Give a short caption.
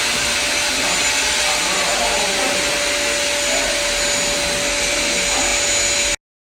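A small electric motor and fan blowing air, running steadily with a faint constant whine.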